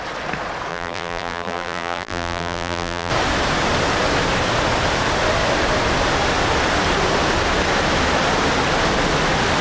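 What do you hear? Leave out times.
Shallow creek water rushing over stones in a narrow slot canyon, with scattered clicks and splashes.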